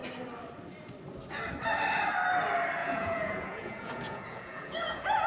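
Roosters crowing: a long crow about two seconds in and a shorter one near the end, over a hubbub of voices.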